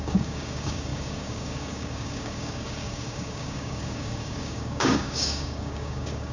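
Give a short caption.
Chalk writing on a blackboard.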